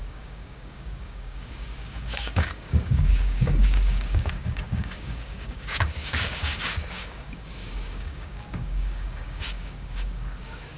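Pencil scratching on paper in short strokes, with a few light taps and rustles; busiest and loudest from about two to seven seconds in.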